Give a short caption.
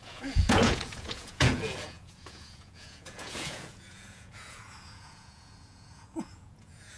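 Heavy thuds and bangs inside a van.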